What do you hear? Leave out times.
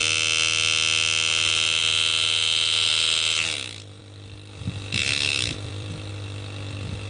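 Rebuilt piston-driven, foot-controlled engraving handpiece buzzing as its graver cuts into a metal plate. It runs in three long bursts and one short one, and its pitch rises each time the pedal brings it up to speed and falls as it stops. A steady low hum sits underneath throughout.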